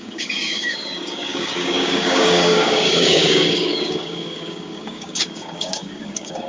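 A motor vehicle passing by, its sound swelling and fading over about two seconds. A few sharp clicks follow near the end.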